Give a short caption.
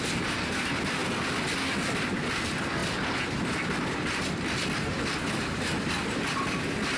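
Freight train of open goods wagons rolling steadily past, wheels clattering over the rail joints in a continuous clickety-clack.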